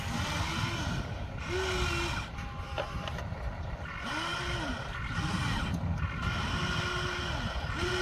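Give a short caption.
Small electric motors of a Huina radio-controlled excavator whining in about a dozen short runs as the boom, arm and bucket move. Each run rises in pitch, holds and drops away. A steady low rumble sits underneath.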